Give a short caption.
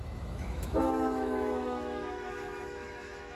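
Horn of a CSX ES40DC diesel locomotive sounding the grade-crossing signal as it passes.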